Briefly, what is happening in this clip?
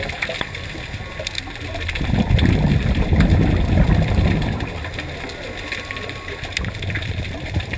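Scuba diver's breathing through a regulator, heard underwater through a GoPro housing.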